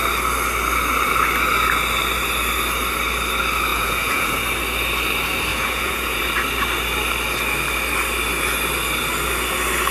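A steady hiss with a low hum beneath it and a few faint ticks: the running background noise of a dental operatory during hand filing.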